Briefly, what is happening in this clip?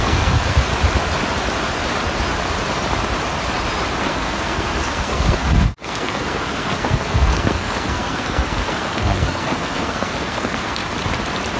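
Steady rain falling on shallow muddy water and wet leaves, a continuous patter.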